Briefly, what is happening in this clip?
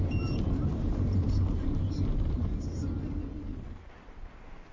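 Taxi cabin noise while driving.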